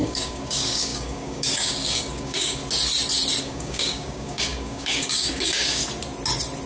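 A spoon stirring buckwheat porridge with soft-cooked pumpkin in a stainless steel saucepan, scraping and clinking against the pot's side and bottom in irregular strokes.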